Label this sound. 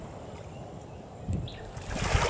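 waves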